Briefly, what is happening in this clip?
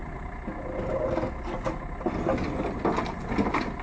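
Diesel engine of a mini excavator running and working under load.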